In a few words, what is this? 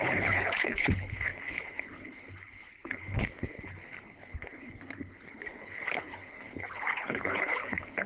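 kayak paddling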